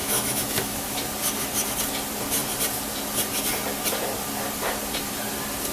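Pencil scratching on paper in many short strokes as drawing lines are gone over, with a steady low hum underneath.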